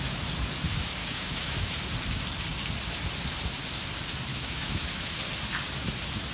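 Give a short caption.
Steady rain pouring down in a thunderstorm, with a constant low rumble underneath.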